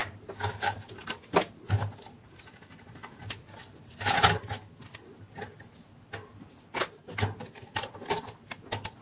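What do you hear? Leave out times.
Irregular clicks, taps and knocks of a screwdriver and pliers working on a wall fan's metal motor housing and plastic parts as the motor is taken apart, with a few louder knocks.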